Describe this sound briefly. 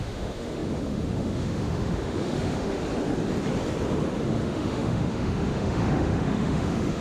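Ocean surf breaking and washing up the beach, with wind buffeting the microphone.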